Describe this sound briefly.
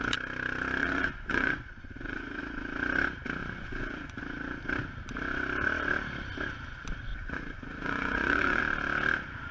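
Yamaha WR dirt bike's engine running steadily as it rides a rough trail.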